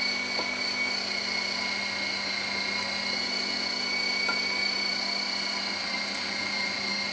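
Bosch electric meat grinder running with a steady motor whine while pork is pressed down the feed tube with the plunger and minced through the plate.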